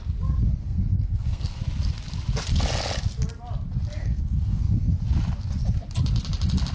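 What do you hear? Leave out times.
Bursts of automatic airsoft gunfire.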